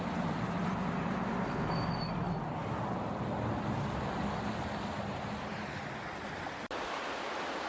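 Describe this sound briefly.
Shallow river water rushing steadily over a stony bed.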